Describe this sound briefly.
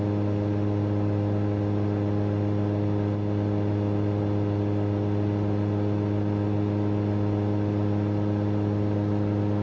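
Shadow microlight's engine running steadily at one unchanging pitch, an even hum with no rise or fall in speed.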